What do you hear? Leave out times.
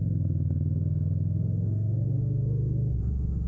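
Yamaha MT-07 (FZ-07) 689 cc 270° parallel-twin engine and exhaust at low speed in a low gear, with small rises and falls in revs as the throttle is worked.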